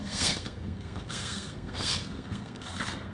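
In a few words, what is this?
martial arts strikes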